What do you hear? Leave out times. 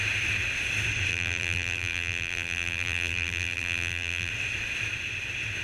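Steady wind rush over a motorcycle-mounted microphone, with a Honda CBR125 single-cylinder engine running at road speed.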